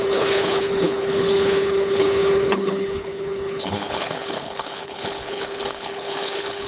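Arc welding a steel anode-mounting bolt onto a steel boat hull: an even crackling hiss sets in about three and a half seconds in, over a steady hum.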